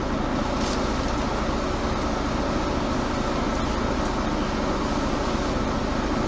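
Mercedes-Benz Citaro G articulated bus heard from inside the passenger cabin: a steady drone of engine and running noise with a thin steady hum.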